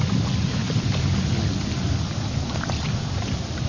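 Hot tub jets running: steady churning, bubbling water with a low rumble.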